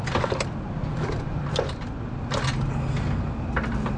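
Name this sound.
machine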